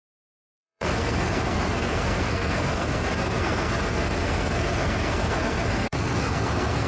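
Ship's engine-room machinery noise: a loud, steady drone with a heavy low hum, starting about a second in and dropping out for an instant near six seconds.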